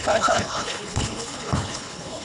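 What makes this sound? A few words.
football match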